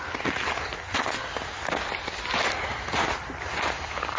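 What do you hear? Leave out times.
Footsteps of a hiker walking uphill at a steady pace on a trail of thin snow over rocks and pine litter, each step a short, evenly spaced crunch.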